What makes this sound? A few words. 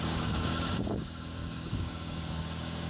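truck engine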